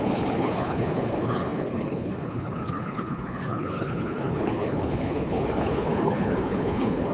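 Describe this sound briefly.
B&M floorless roller coaster train running along its steel track.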